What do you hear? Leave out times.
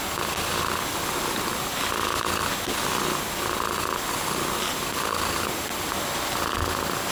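Tabby cat purring steadily close up.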